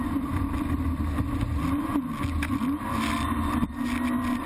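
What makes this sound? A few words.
jet ski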